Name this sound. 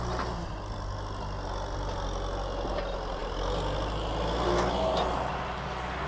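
tractor engine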